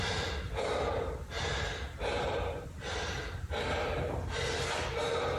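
A man panting hard and fast, short breaths in and out in a steady rhythm, winded from exertion in a workout of double-unders and pull-ups.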